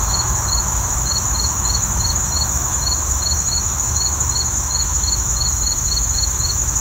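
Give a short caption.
Insects chirping outdoors.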